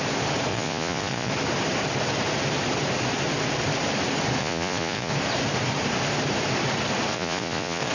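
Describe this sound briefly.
Steady rush of flowing river water.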